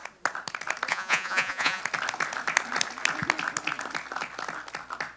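Audience applauding, a dense patter of hand claps that starts just after the opening and thins out to stop near the end.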